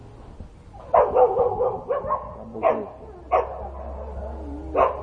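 A dog barking: a quick run of barks about half a second in, then single barks roughly every second.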